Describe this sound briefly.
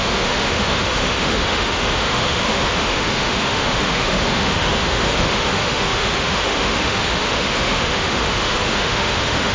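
Steady rush of water falling over a small waterfall, an even hiss without a break.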